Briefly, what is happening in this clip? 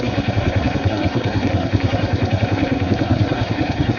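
Farm quad bike engine running steadily at low revs while being ridden slowly.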